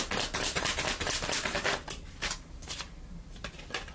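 A deck of tarot cards being shuffled by hand: a fast run of card clicks that stops about halfway through, then a few single taps.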